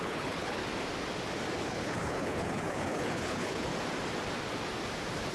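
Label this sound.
ocean waves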